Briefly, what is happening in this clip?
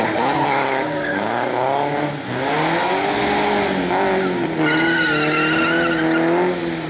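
Several bilcross racing cars' engines revving hard, their notes repeatedly rising and falling through gear changes and corners, with tyres skidding.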